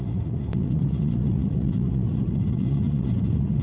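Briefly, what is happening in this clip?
Steady low rumble inside the cabin of an Airbus A350-900 airliner: engine and airflow noise, heard from a window seat.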